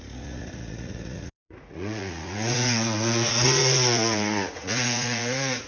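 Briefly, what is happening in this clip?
Dirt bike engines revving up and down under constant throttle changes as the bikes climb a steep off-road slope.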